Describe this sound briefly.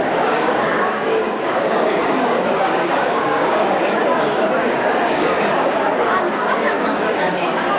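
Crowd of people seated at tables, many talking at once: a steady din of overlapping conversation with no single voice standing out.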